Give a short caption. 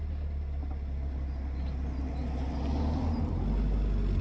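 Ford engine of a replica World War II jeep running as it drives in high gear at low speed.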